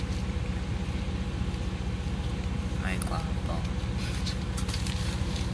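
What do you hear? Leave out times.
Steady low rumble of a moving road vehicle heard from inside its cabin.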